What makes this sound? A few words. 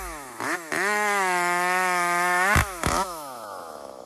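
chainsaw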